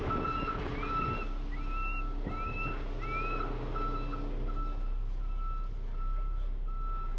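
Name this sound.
backup alarm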